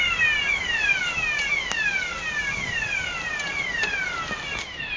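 A high chirp that falls in pitch, repeated about twice a second at even spacing, over a low street rumble.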